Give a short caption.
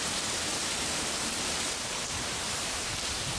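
Heavy rain pouring down in a dense, steady hiss, heard from shelter under a concrete road overpass.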